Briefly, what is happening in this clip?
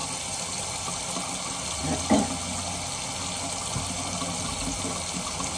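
Water running steadily from a tap, a constant rushing hiss.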